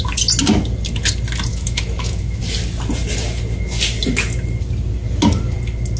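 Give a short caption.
Silicone spatula stirring chicken pieces through thick sauce in a stainless steel Instant Pot inner pot: wet squelching with scattered clicks of the spatula against the pot, over a steady low hum.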